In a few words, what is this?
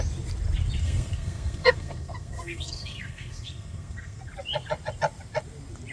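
chicken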